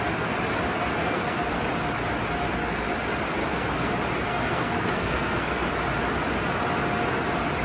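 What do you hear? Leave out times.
Sonny's conveyor car wash tunnel running: spinning friction brushes scrubbing a car amid water spray, a loud, steady rush of noise with a steady high whine throughout.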